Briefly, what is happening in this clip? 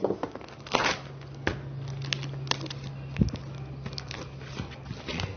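Packing material being torn and crinkled by hand, with scattered clicks and knocks of handling, over a steady low hum.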